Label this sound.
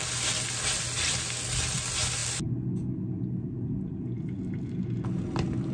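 frying food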